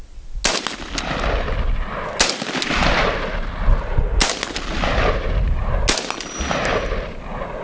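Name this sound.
rifle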